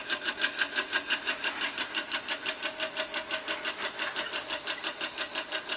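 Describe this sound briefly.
Point Swiss electro-stringer's electric tensioning motor, switched on with a sharp start.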